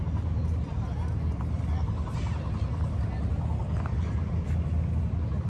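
Steady low rumble of wind buffeting the microphone of a camera carried while walking outdoors, with a brief hummed voice right at the start.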